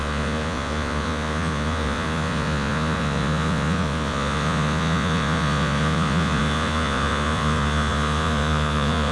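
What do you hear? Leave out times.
Kubota M6040SU tractor's four-cylinder diesel engine running steadily under load while ploughing a flooded rice paddy, growing louder as the tractor comes closer.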